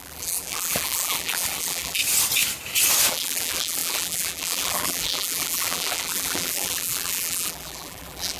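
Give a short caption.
Close handling noise: a run of small sharp clicks and snips.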